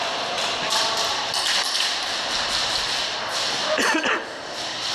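Steady background din of a large indoor hall, with a few sharp clicks about one and a half seconds in and a short, loud, voice-like burst, like a cough, about four seconds in.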